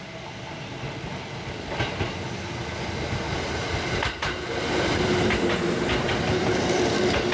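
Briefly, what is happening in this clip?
Kintetsu 2013 series 'Tsudoi' three-car electric train passing through the station without stopping.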